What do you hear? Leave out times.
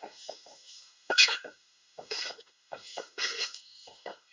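Steel spoon scraping and clinking against an aluminium pot in a series of irregular strokes. It is stirring sliced onions being sautéed in hot coconut oil.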